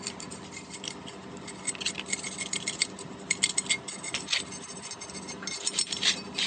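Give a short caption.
Light metallic clicks, taps and clinks of hand tools and small metal engine parts being handled, irregular throughout, over a faint steady hum.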